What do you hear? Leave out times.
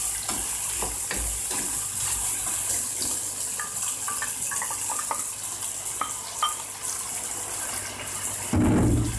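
Chicken, leek and pumpkin sizzling steadily in a hot frying pan as they are stir-fried, with small clicks and scrapes of the utensils against the pan.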